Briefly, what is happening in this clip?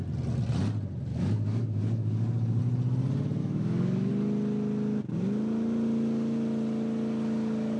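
GMC mud truck's engine revving hard as it churns through deep muddy water: the pitch climbs, drops suddenly and climbs again several times.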